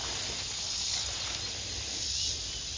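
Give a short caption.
Insect chorus in summer grass.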